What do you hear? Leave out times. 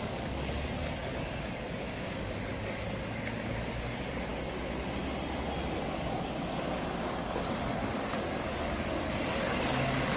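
Large tour coaches driving slowly past one after another.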